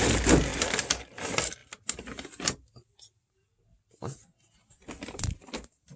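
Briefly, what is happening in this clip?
Rustling and rattling of horse feed bags being handled in a wooden feed bin.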